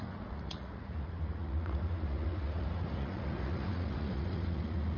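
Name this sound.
vehicle engine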